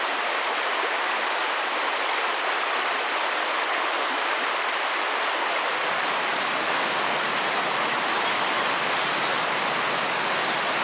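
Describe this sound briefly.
Rushing river water, a steady, even hiss of flowing water with little low rumble.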